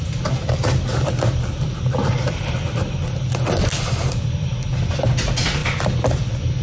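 Knife blade slitting the tape on a cardboard box, with irregular scratchy scrapes and clicks as the box is handled and turned; the loudest scrape comes about three and a half seconds in.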